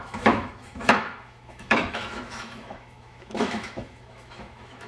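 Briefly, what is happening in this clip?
Knife slicing russet potatoes with the skin on, each cut ending in a sharp knock on the cutting board.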